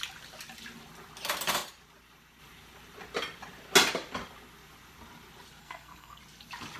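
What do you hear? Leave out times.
Dishes being washed by hand in a stainless steel kitchen sink: plates, pans and cutlery clink and clatter against each other and the sink at irregular intervals, over a low wash of water.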